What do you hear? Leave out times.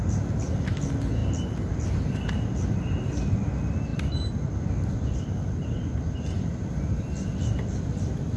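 Outdoor background: a steady low rumble with scattered short bird chirps and faint high clicks throughout.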